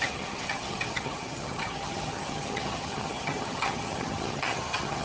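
HO scale model passenger train rolling along its track, its wheels clicking irregularly over the rail joints, over a steady low hiss. The sharpest click comes about three-quarters of the way through.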